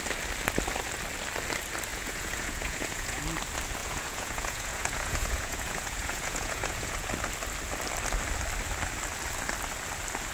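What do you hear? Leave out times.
Steady rain falling, a continuous hiss of drops with many small scattered ticks and no change in strength.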